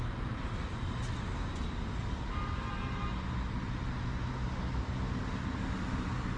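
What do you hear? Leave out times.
Steady city road traffic.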